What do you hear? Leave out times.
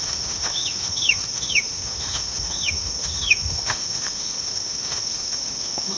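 Marsh ambience: a steady, high-pitched insect drone, like a cricket or bush-cricket.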